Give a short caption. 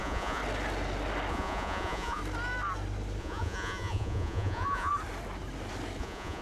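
Engine of the vehicle towing the mat running with a steady low hum, wind rushing over the microphone, and children shouting and shrieking several times while they are dragged along.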